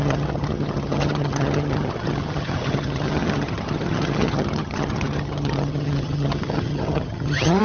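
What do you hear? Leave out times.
Electric RC airplane motor and propeller heard from a camera on board the plane.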